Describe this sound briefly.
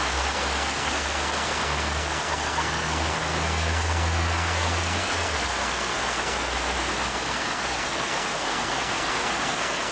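Heavy rain falling steadily, a dense even hiss.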